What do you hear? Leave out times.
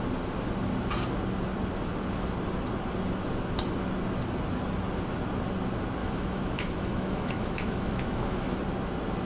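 Small scissors snipping through a cotton wick.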